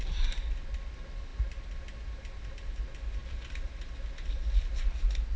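Light handling noise: faint scattered clicks and rustles as gloved hands move about, over a steady low rumble from the body-worn camera moving.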